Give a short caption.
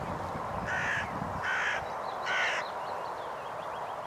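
Hooded crow cawing.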